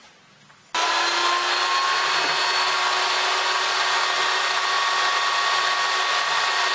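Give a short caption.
Power saw cutting wood, its motor running steadily with a whine over the rasp of the cut.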